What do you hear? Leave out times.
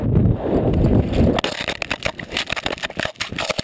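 Loud rushing wind noise on a helmet camera's microphone, mixed with skis running on hard-packed snow, during a fast ski run.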